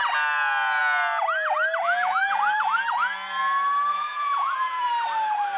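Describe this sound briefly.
Several fire-engine sirens sounding at once as the convoy approaches.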